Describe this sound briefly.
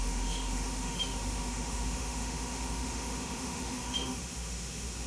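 Haas VF-3SS CNC vertical machining center running with a steady low hum and a steady whine.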